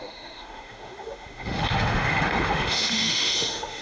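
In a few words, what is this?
scuba regulator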